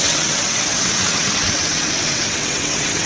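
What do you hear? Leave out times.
Steady hum of running machinery, with a constant high hiss over it.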